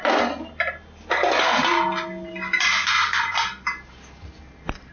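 Metal idli plate stand clattering against the sides of a metal idli cooker pot as it is lifted out: three bouts of rattling in the first four seconds, one with a short metallic ring, then a single sharp click near the end.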